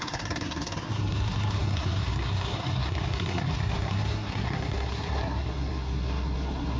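Tractor diesel engines running hard under load while towing on a rope, revving up about half a second in and then holding a loud, steady note.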